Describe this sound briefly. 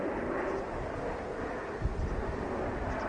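Jet airliner engines running, heard as a steady rumbling rush of noise that swells and eases slightly.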